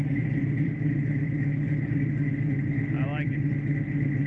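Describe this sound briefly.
A 1967 Camaro's fuel-injected 6.0-litre Vortec V8 idling steadily through its full exhaust with a deep, even thump.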